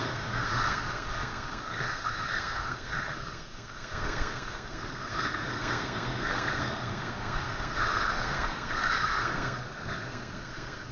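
Skis sliding and scraping over packed snow during a downhill run, with wind rushing over the microphone. The sound swells and eases in uneven surges.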